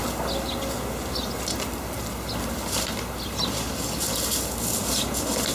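Irish wolfhound puppies scuffling and play-fighting on dry ground and grass, with light clicks and rustles and a brief flurry of louder clicks near the end. Faint short high chirps come and go throughout.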